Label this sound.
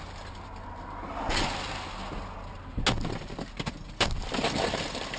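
breaking glass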